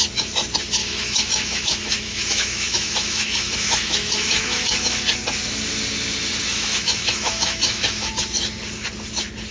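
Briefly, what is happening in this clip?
Wooden chopsticks clicking and scraping against a nonstick pan as rice vermicelli and shredded cabbage are tossed in a stir-fry, over a light sizzle.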